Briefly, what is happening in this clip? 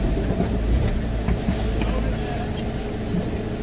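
Land Rover Freelander engine running steadily at low revs as the vehicle crawls over rough ground, heard from inside the cabin, with a low rumble and a few short knocks.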